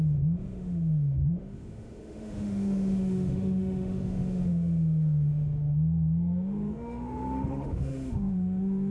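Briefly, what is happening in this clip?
Kraftwerks-supercharged 2007 Honda Civic Si's four-cylinder engine, heard from inside the cabin while driven hard. Its note climbs steadily.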